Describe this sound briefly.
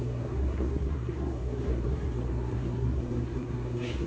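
LG washing machine running a cycle: a steady low hum and rumble.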